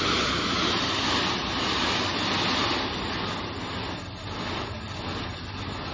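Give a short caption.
Crushed slate gravel pouring and sliding out of the tipped bed of a dump trailer.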